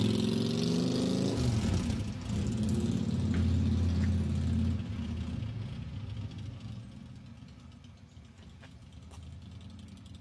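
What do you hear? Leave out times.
Yamaha Virago XV1100's air-cooled V-twin engine pulling away.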